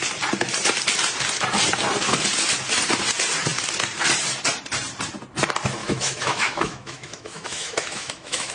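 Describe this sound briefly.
Plastic mailer bags and cardboard boxes being opened and handled: dense crinkling and rustling with many sharp crackles.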